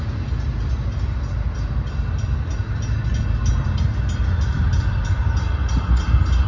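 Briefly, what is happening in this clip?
Low rumble of a train pulling away from a station platform, slowly easing.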